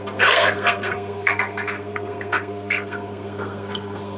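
Transformer buzzbox arc welder humming at idle, a steady low mains hum, with no arc struck. Scattered light clicks and a short rustle about half a second in come from handling.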